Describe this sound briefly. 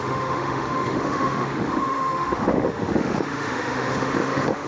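Motorcycle taxi's engine running steadily as it rides, heard from on board.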